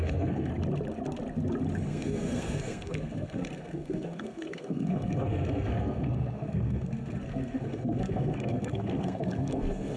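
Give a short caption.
Muffled, steady rushing water noise recorded underwater.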